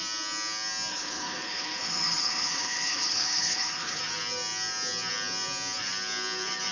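Electric hair clippers running with a steady buzz while shaving a head of hair.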